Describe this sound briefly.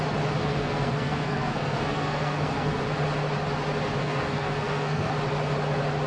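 Electric train on the Flåm Line running steadily along the rails: continuous rolling noise with a steady low hum.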